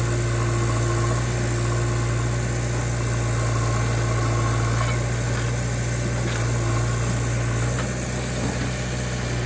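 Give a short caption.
Diesel engines of a JCB 3DX backhoe loader and a Mahindra 295 DI Turbo tractor running close by.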